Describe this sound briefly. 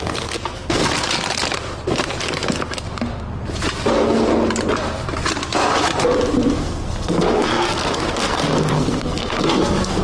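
Plastic garbage bags rustling and crinkling as trash is dug through by hand, with scattered clicks and knocks of plastic bottles and cans being handled.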